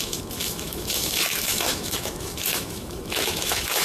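Plastic wrapping around a rolled diamond-painting canvas crinkling in irregular crackles as hands handle and unwrap it. It is louder about one and a half seconds in and again in the last second.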